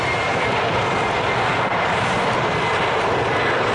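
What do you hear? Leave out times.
Jet airliner engines running on the apron.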